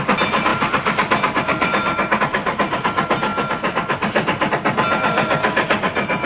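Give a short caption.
Steam train under way.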